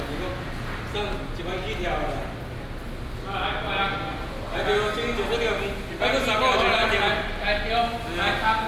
大進市場, Nantun Dist., Taichung City - In the Market
In the Market, Dog sounds
Taichung City, Taiwan, 22 March 2017, 11:47